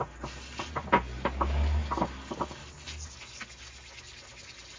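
Brush attachment scrubbing a greasy car AC compressor part in a sink of soapy water: scratching strokes with small clicks and knocks, over a low rumble for the first three seconds, then quieter.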